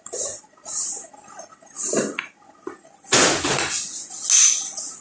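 Metal spoon stirring za'atar into olive oil in a ceramic bowl: short scraping strokes and clinks against the bowl, with a few sharp clicks and a louder knock about three and a half seconds in.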